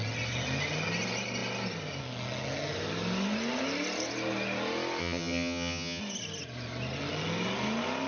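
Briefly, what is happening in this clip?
A burnout car's engine revved hard up and down several times.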